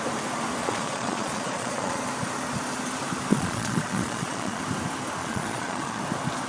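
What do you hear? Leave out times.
Car engine idling with a steady low hum under outdoor air noise.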